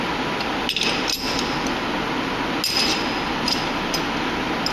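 Sharp metal-on-metal clinks, about six, with brief ringing, as a metal workpiece is set into the jaws of a lathe's three-jaw scroll chuck, with the spindle stopped.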